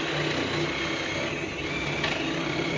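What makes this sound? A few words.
drill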